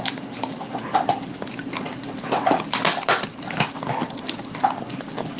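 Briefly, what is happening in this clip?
Dogs gnawing a raw beef rib bone: irregular crunches and wet chewing and licking sounds.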